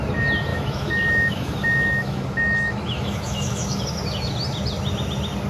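Komatsu PC210 hydraulic excavator's diesel engine running steadily, with a warning alarm beeping about once every three-quarters of a second until about two and a half seconds in, then stopping. Short high chirps sound throughout.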